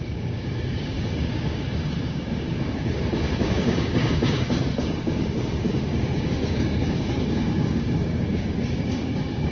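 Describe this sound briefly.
Intercity Notte night train's passenger coaches rolling past: a steady rumble of wheels on rail with clickety-clack over the rail joints.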